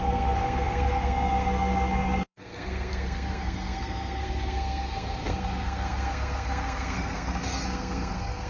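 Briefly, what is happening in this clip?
Heavy diesel truck engines of a concrete mixer truck and concrete pump running steadily.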